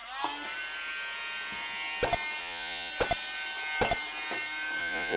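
Small battery-driven hover fan inside a toy air-hockey puck spinning up with a rising whine about a third of half a second in, then running as a steady buzzing whine. Hard plastic pushers hit the puck with several sharp clacks.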